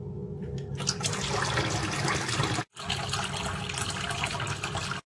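A chrome mixer tap running into a bathroom basin, water splashing onto the plughole in a steady rush. The rush grows louder about half a second in, as the basin fills to soak a wool blanket, and cuts off abruptly twice.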